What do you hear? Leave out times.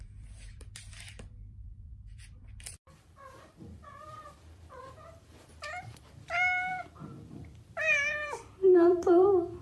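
A domestic cat meowing.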